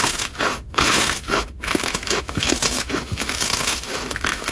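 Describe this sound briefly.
Crunchy Play-Doh slime packed with bingsu beads and little geode-like add-ins being squished and kneaded by hand, giving a dense, irregular run of crackling crunches with a few short pauses.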